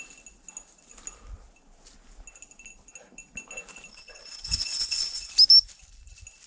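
Two loud blasts on a high-pitched gundog whistle near the end, a short one and then a longer one. Before them, faint high jingling and a brief rustle about four seconds in.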